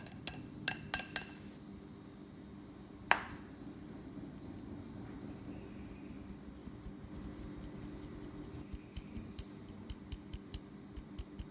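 Fine-mesh metal sieve clinking against a glass mixing bowl while flour is sifted through it: a few clinks, one sharp ringing knock about three and a half seconds in, then a run of quick light taps, about four a second, as the sieve is shaken and tapped.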